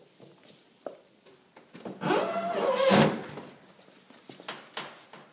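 Plastic cover on a Pitney Bowes DI600 folder inserter being pushed shut: a loud sliding scrape with a falling squeak lasting about a second and a half, with a few sharp clicks before and after.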